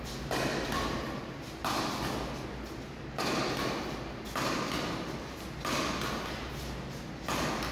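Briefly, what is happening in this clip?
Badminton rackets striking shuttlecocks in a rapid feeding drill.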